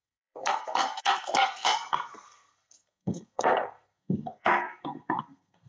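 Backgammon dice rattling in a quick run of clicks, then thrown onto the board, where they knock and bounce several times before coming to rest.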